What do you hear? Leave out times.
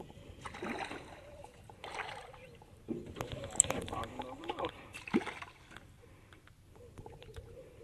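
Scattered splashes and sloshing water around an aluminium fishing boat while casting for peacock bass: a lure landing and a fish breaking the surface.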